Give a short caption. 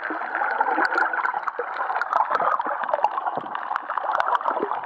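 Steady, muffled underwater water noise picked up through a camera's waterproof housing, with scattered sharp clicks.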